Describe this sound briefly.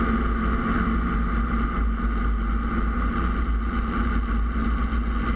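Robinson R22 helicopter's piston engine and rotor running steadily, heard close up from a camera mounted outside the fuselage, with a heavy low rumble.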